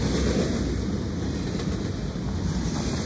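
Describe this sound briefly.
Norfolk Southern freight train's cars (covered hoppers, centerbeam flatcars, tank cars) rolling past at speed: a steady rumble of steel wheels on rail, with rhythmic clickety-clack as the wheel trucks cross rail joints.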